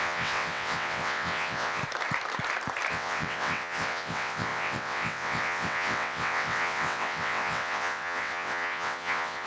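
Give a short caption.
Audience applauding, a long, steady round of clapping.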